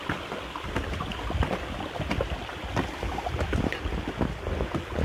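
Footsteps on a stone and gravel path with phone-handling noise: irregular soft clicks and scuffs over a low wind rumble.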